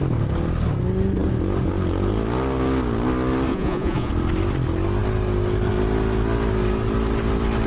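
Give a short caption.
Dirt bike engine heard onboard, revving up and down continuously as it rides over sand dunes.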